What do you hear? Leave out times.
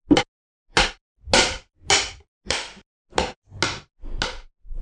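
Film clapperboard sticks snapped shut again and again.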